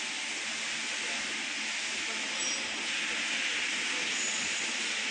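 Large custom press station running on a 5.5 kW servo motor through its gearbox, with the platen moving slowly: a steady, even mechanical noise that grows a little louder about three seconds in. The machine is built for an 18 kW servo motor, so on this smaller test motor it runs slowly.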